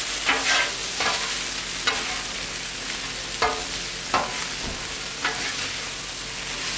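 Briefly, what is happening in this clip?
Noodles, meat and vegetables sizzling on a Blackstone steel flat-top griddle in a steady hiss, while a metal spatula scrapes and taps the griddle surface in an irregular run of short strokes as the food is tossed.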